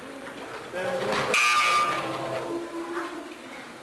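Indistinct voices of players and spectators echoing in a gymnasium, with a louder burst of shouting from about one to two seconds in.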